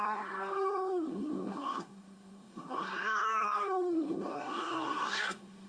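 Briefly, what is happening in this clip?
Siamese tabby cat yowling in protest while her nails are clipped: a dozen or so long, drawn-out calls that rise and fall in pitch, with short pauses between them. A few sharp clicks fall between the calls.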